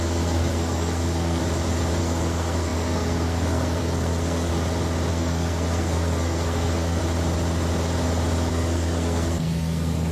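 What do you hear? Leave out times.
Piper PA-28 single-engine light aircraft's piston engine and propeller drone heard inside the cabin in steady cruise.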